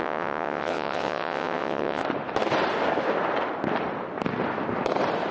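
Fireworks crackling densely, a continuous crackle with many sharp cracks and pops through it.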